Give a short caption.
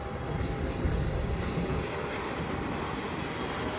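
CC 201 diesel-electric locomotive moving slowly while shunting a rescue wagon.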